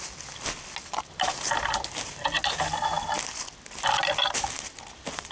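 Footsteps crunching unevenly through dry conifer needles and twigs on the forest floor, with a louder burst of crunching about three and a half seconds in.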